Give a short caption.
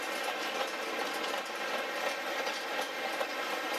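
Steam locomotives and their trains passing on double track, a steady mix of running noise and steam hiss.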